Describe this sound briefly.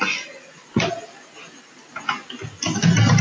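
Computer keyboard typing in three short flurries of keystrokes, the last the longest and loudest, with a couple of single sharp clicks between them.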